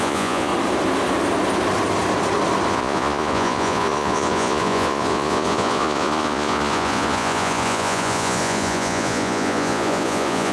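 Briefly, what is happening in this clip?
Freight cars (tank cars and covered hoppers) rolling past close by: a steady rumble of steel wheels on rail with rhythmic clickety-clack over the rail joints.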